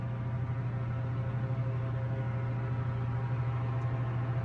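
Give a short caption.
A steady machine hum, a low drone with a few fainter steady tones above it, holding constant without change.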